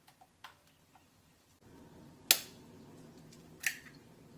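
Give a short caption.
Kitchen utensils and glass mixing bowls clinking and knocking: a silicone spatula stirring and tapping in a glass bowl.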